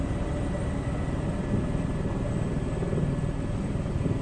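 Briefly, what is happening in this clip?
Steady drone of a small aircraft's engine and airflow, heard from inside the cockpit.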